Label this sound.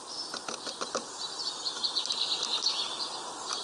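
great tit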